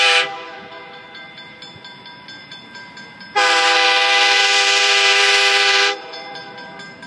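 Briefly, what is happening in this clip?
ALCo diesel locomotive's multi-chime air horn sounding seven blasts, mostly long with two short, as a crossing warning while it approaches. The engine and wheel rumble grows louder, and the locomotive passes close after the last blast.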